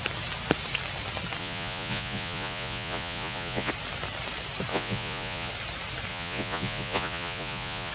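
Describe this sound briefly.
Steady rain falling.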